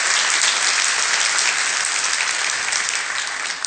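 Audience applauding: many hands clapping in a dense, even patter that fades away near the end.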